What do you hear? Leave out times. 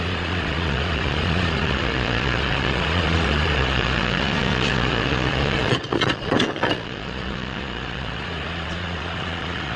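Tractor engine running steadily.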